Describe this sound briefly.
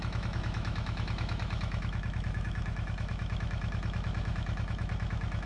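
SAME tractor's diesel engine running at a steady speed as the tractor drives along.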